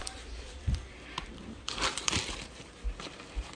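Plush toy fabric rustling and rubbing close against the microphone as the toys are handled, with scattered clicks and a few soft thumps.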